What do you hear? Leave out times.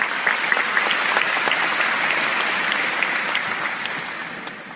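Large audience applauding.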